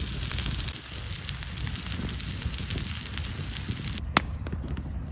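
Wood fire crackling, with scattered small pops and one sharper, louder snap about four and a half seconds in.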